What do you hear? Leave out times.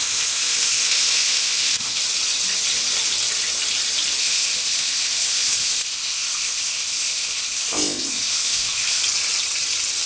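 Two marinated whole pomfret shallow-frying in hot mustard oil, giving a steady, even sizzle.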